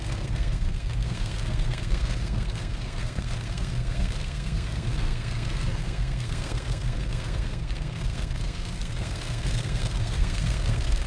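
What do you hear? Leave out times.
Heavy rain falling on a moving car's roof and windscreen, heard from inside the cabin over the steady low rumble of the car driving on a wet road.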